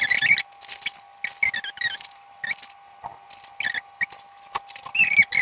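Irregular short squeaky scrapes and rustles of hands and a plastic spatula working at a glass baking dish of mashed potato, with grated cheese being scattered on top. A faint steady hum runs underneath, and everything cuts off just before the end.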